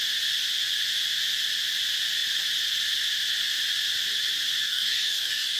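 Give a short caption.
Steady chorus of insects, a continuous high-pitched buzz that holds at an even level without breaks.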